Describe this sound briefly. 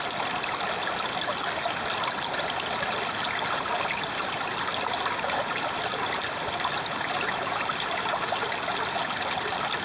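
Shallow water running and trickling over sand, a steady bubbling rush.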